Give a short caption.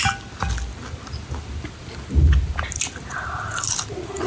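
Crisp fried samosa pastry being bitten and chewed close to the microphone: continual small crunches and chewing, with a few louder crunching bites.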